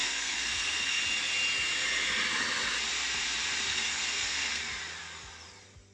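Hamilton Beach electric hand mixer running with a steady high whine, its beaters whipping egg whites and sugar into meringue in a stainless steel bowl. About four and a half seconds in it is switched off and winds down to a stop.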